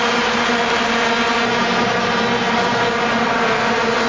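Vuvuzelas blown by a stadium crowd: many plastic horns sounding together as one steady, unbroken drone on a single note, over general crowd noise.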